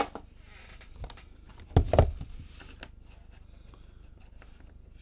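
Hands handling trading-card boxes and packs on a table: a few short, scattered clicks and rustles, with a louder double knock about two seconds in.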